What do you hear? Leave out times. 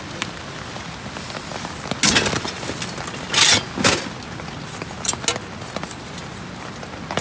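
Camping gear being handled and rummaged through: short rustles and sharp clicks and knocks at irregular moments.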